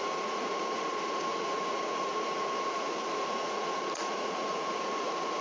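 Steady room noise, an even hiss with a faint constant tone, broken by a single sharp click about three and a half seconds in.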